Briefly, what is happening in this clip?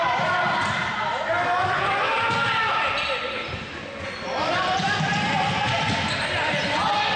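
Balls bouncing on a sports-hall floor amid many players shouting and calling out at once, all echoing in the large hall.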